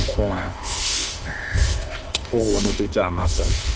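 A man talking in two short spoken phrases, one near the start and one about two and a half seconds in, with a steady low rumble underneath.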